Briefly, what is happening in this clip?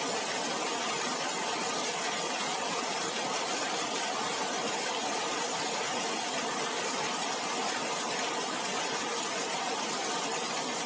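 Heavy rain falling on a zinc roof and splashing on wet pavement, a dense, steady hiss with no let-up.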